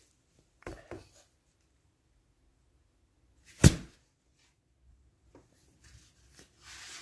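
Close handling noise on a phone's microphone: two soft knocks about half a second in, one sharp, loud tap about three and a half seconds in, and a soft rustling hiss near the start and again near the end.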